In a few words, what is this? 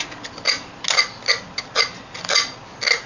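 sandpaper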